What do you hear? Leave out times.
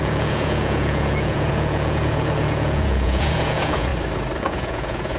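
Vehicle engine running with a steady low drone as it drives slowly over a rough, muddy dirt yard and road, its pitch shifting now and then.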